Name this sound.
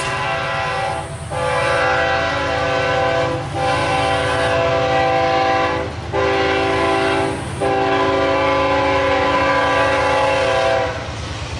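train horn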